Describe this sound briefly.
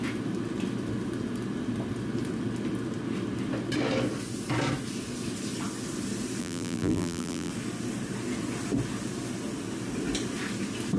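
Korean pancake with squid steadily sizzling as it fries in a nonstick pan. Now and then a utensil knocks or clinks against the pan.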